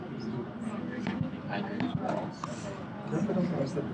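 Murmur of many students talking at once in a lecture room, discussing with their neighbours, with two sharp knocks about a second and two seconds in.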